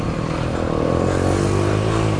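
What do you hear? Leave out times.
Yamaha WR155R dirt bike's single-cylinder four-stroke engine running under way.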